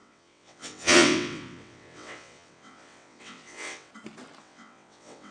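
A single loud metal clank about a second in, ringing briefly, as the old electrical gear is handled, followed by a few fainter knocks and scuffs.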